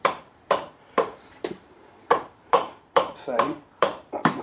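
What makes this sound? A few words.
engine cylinder block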